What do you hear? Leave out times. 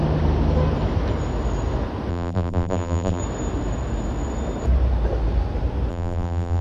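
City street traffic noise: a steady din of passing vehicles.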